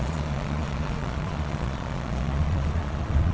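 Steady low rumble of idling vehicle engines and road traffic.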